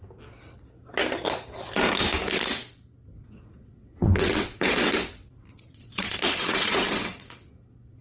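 3D-printed plastic crossbow parts dropped onto a hardwood floor, clattering and bouncing in three bursts as they land.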